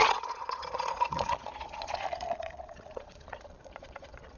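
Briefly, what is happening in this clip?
Close-up eating sounds: Carbo Buldak stir-fried noodles slurped and chewed off chopsticks in a series of short slurps.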